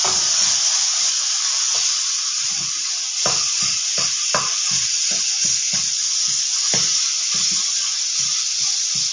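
Onion-tomato masala sizzling steadily in oil in a metal kadai, with a spatula scraping and knocking against the pan in short irregular strokes as it is stirred. The oil has separated from the masala, the sign that the sauté is done.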